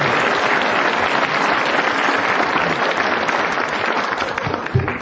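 Audience applauding after a punchline, a dense steady clatter of clapping that dies away near the end.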